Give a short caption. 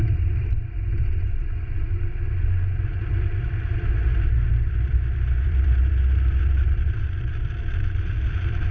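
Ford Ranger 4WD driving steadily along a dirt forest track: a constant low rumble of engine and tyres.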